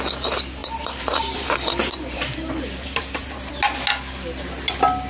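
Metal spoon scraping and clinking against an aluminium strainer and basin while sifting roasted, crushed seeds into powder, in irregular clinks and scrapes with a few sharper knocks.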